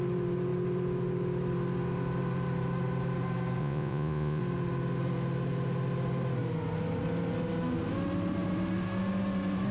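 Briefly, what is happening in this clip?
Quadcopter's electric motors and propellers running with a steady whine, heard from a camera mounted on the drone.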